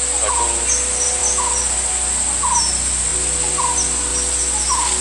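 A bird repeating a short falling call about once a second, with scattered higher chirps from other birds and a steady high-pitched insect drone.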